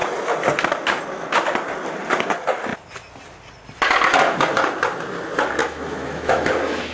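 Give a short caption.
Skateboard wheels rolling fast over a concrete sidewalk, clicking over the pavement joints.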